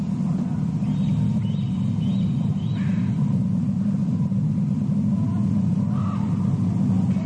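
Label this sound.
bird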